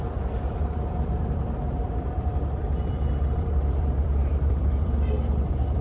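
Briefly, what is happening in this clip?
Steady low rumble of city road traffic and bus engines, with a faint steady hum over it.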